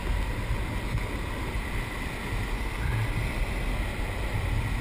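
Steady rush of river water from nearby whitewater rapids, with soft splashes of a kayak paddle dipping into the water.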